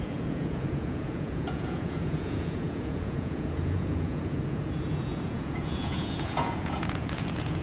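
Metal spatula tapping against a ceramic serving plate as fried tikkis are set down, a few light clinks with the sharpest about two-thirds of the way through, over a steady low background rumble.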